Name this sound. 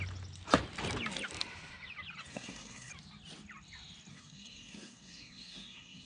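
chickens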